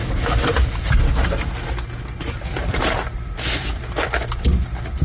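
Rustling and scattered light clicks of dash cam cables and plastic connectors being handled.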